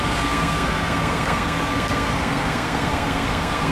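Steady noise of a room air conditioner running, with a thin steady high tone in it. A single faint tick comes about one and a half seconds in.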